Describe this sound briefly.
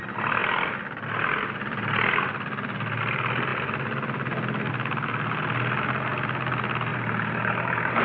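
Engine of a scrap-yard crane with a lifting magnet running steadily, with metal clanking now and then.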